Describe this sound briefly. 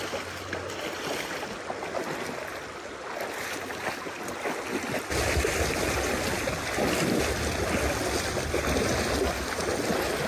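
Shallow, rocky river flowing steadily, with splashing from people and a dog wading through the water.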